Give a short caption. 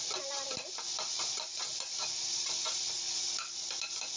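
Sliced onions hitting hot oil in a steel pot and frying: a loud sizzle starts suddenly as they go in, and a spoon stirs them with short scraping clicks against the pot.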